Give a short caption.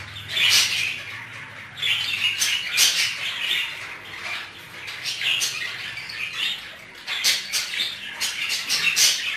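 Budgerigars chattering and warbling continuously, a busy stream of sharp chirps, clicks and squawks.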